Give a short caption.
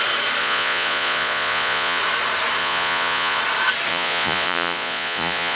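Sawmill machinery running steadily.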